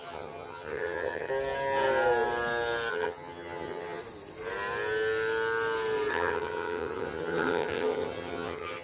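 Pegon calves bawling: a long call about half a second in, another about four and a half seconds in, and shorter overlapping calls near the end.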